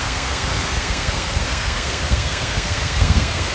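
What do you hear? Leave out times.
Steady rushing roar of Amicalola Falls, the waterfall's water pouring down its cascade.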